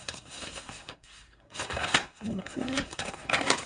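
Paper envelope and Canadian polymer banknotes rustling and crinkling in the hands as cash is slipped into the envelope, in a run of quick irregular crackles.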